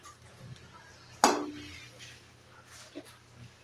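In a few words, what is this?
ladle and wok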